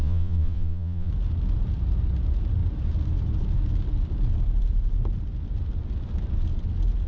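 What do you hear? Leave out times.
A car being driven, giving a steady low rumble of engine and road noise.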